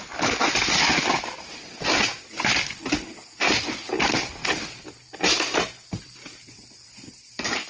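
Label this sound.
palm fronds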